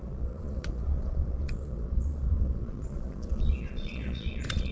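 Songbirds chirping and calling, with a run of quick stepped notes near the end, over a steady low rumble and a few faint clicks.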